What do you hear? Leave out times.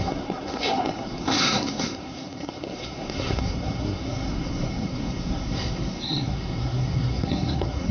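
Kitchen sounds around cookware on an induction hob: a steady hum under a few sharp clanks of metal pans and lids.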